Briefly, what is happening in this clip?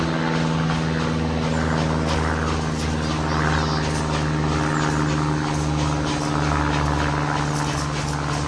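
An engine running steadily, its drone sinking slowly in pitch.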